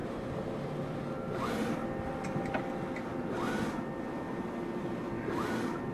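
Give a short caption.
Mimaki UJF-6042 UV flatbed printer printing.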